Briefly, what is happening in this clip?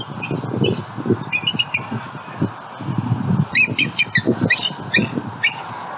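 Bald eagle calling: runs of short, high, chittering notes in several bursts, the calls of an adult eagle flying in and landing beside a juvenile. Irregular low rumbles sound underneath.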